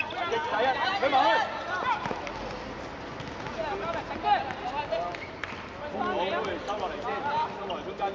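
Men's voices shouting and calling out across the court during play, with a few sharp knocks of a football being kicked on the hard surface.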